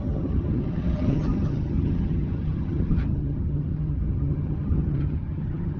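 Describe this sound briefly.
Electric tram running along its track: a steady low rumble with irregular clicks and knocks from the wheels on the rails.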